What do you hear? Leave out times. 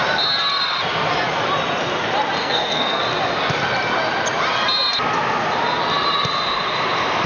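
Volleyball game noise in a large hall: balls being struck and bouncing on the courts, short high-pitched squeaks at intervals, and a steady chatter of players and spectators.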